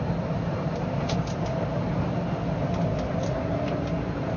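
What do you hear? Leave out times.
Simec belt polishing machine for marble and granite slabs running with a steady mechanical drone.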